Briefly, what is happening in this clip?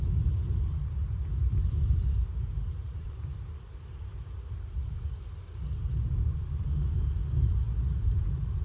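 Night chorus of crickets.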